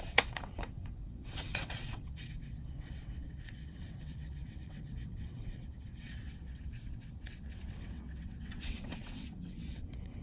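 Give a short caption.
Fountain pen nib of a Lincoln pen by A.A. Waterman scratching across paper in runs of quick short strokes.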